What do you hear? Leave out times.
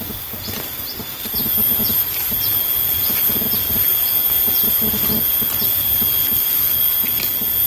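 Steady high-pitched drone of insects, with rustling and a few snaps as grass and weeds are pulled up by hand around a young durian tree.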